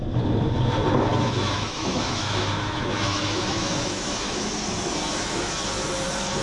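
Lely Astronaut A3 Next milking robot at work under a cow: a steady mechanical hum with a hiss, the hiss growing stronger about two and a half seconds in.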